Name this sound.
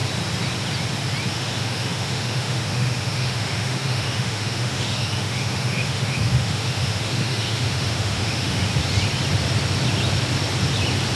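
outdoor ambience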